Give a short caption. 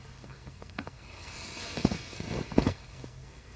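A person breathing deeply: a faint inhale, a few soft short knocks of movement.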